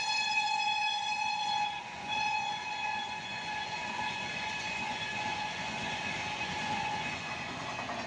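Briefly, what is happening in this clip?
An electric locomotive's horn, held as a fast passenger train passes.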